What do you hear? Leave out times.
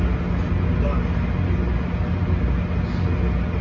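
Otokar Kent C18 articulated diesel city bus heard from inside the passenger cabin.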